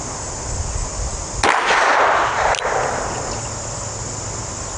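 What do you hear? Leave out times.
North American Arms 22S mini revolver firing .22 Short rounds.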